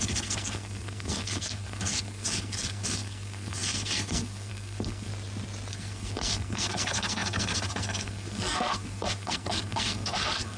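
Irregular runs of short, scratchy scraping strokes that come thicker and louder in the second half, over a low steady hum.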